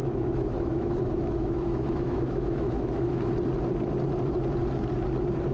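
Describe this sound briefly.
Steady wind rush over the microphone with tyre hum from a gravel bicycle rolling at speed.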